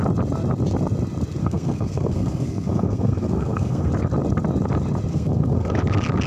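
Indian Railways passenger train running: a loud, steady rumble from the wheels and track, with wind noise on the microphone.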